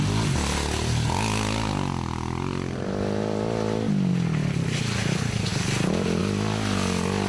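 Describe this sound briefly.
Pit bike engines revving up and down again and again as the bikes are ridden through mud, the pitch rising and falling with each burst of throttle.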